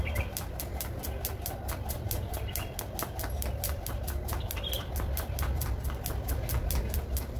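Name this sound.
skipping rope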